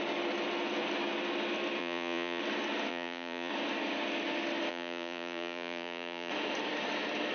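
O scale three-rail model freight train rolling past, its cars' wheels making a steady clattering rumble on the track.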